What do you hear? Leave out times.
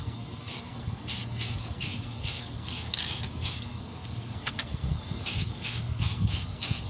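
An aerosol can of chrome spray paint hissing in short, rapid pulses as paint is misted onto a brake caliper.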